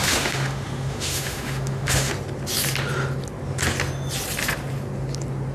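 Half a dozen short rustles, the first the loudest, over a low steady hum: handling noise such as paper or clothing moving close to a lapel microphone.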